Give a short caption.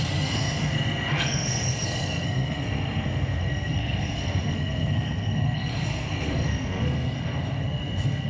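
Toronto Rocket subway train moving through the station, its wheels squealing on the rails over a low rumble. Two steady high squeal tones run throughout, with sharper squeals coming and going on top.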